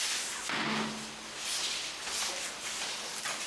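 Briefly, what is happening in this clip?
Two grapplers in cotton gis rolling and scrambling on floor mats: fabric rustling and bodies shifting.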